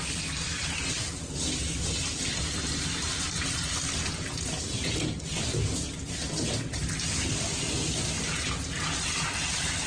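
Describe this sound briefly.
Water running from a grooming hose and splashing over a lathered dog's coat into a stainless-steel tub as the shampoo is rinsed out. The flow is steady.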